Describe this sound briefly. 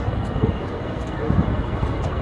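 Indistinct distant voices over steady open-air background noise, with a faint steady high-pitched whine throughout.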